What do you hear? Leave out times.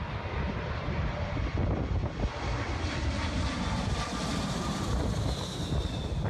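Boeing 747 on low final approach passing overhead: the roar of its four jet engines swells as it nears.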